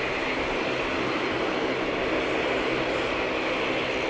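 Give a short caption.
Bombardier DHC8-Q400 turboprop airliner's two engines and propellers at takeoff power during its takeoff roll: a steady drone with propeller tones.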